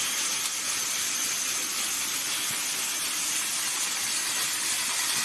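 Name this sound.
cap making machine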